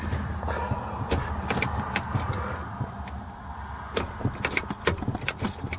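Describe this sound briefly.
Five-speed manual gear lever being worked by hand through the gears, its shift linkage giving off irregular clicks and clunks.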